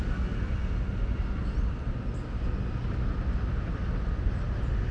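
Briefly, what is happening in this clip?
City traffic with a steady low rumble.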